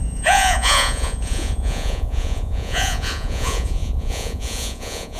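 A woman gasping and panting, with short breathless bursts of laughter, over a steady low rumble.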